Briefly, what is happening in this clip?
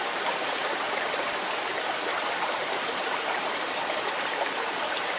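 Shallow rocky stream running steadily, water trickling and splashing in a small cascade over a log and stones.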